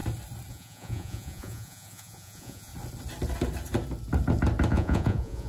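Wooden spoon stirring and scraping rice with bacon in a small non-stick saucepan, over a light sizzle as the rice is sautéed before the stock goes in. The stirring is soft at first and becomes a quick, louder run of scrapes about halfway through.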